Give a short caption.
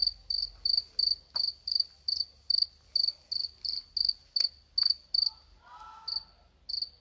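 A cricket chirping at night.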